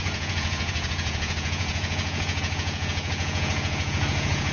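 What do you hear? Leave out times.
Band sawmill running with its blade cutting through a large log.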